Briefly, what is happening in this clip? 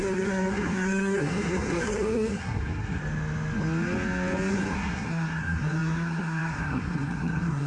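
Snowmobile engine running under way, its pitch rising and falling again and again with the throttle, over a steady rushing noise.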